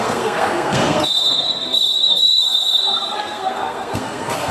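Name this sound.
whistle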